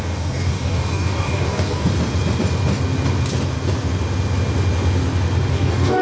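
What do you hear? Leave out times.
Freight train with diesel locomotives passing.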